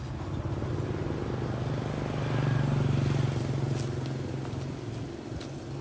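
Engine of a passing motor vehicle: a steady low hum that swells to its loudest about two and a half seconds in, then slowly fades away.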